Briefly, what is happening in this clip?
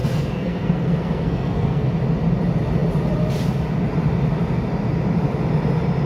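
EMU900 electric multiple unit running along the platform of an underground station: a steady rumble of wheels on rail with a faint motor whine slowly rising in pitch as it picks up speed.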